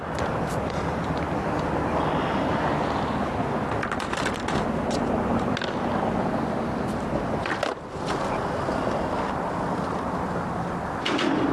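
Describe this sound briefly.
Skateboard on a concrete skatepark.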